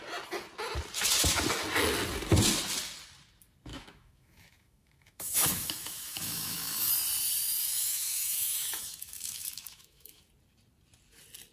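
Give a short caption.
Slime being handled in a filled balloon over a bowl of glossy slime.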